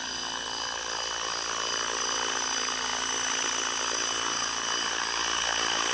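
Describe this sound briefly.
HK600GT 600-size electric RC helicopter hovering, with its 1200KV motor and rotors running as a steady high whine. It swells a little at times as the pilot works the throttle and pitch.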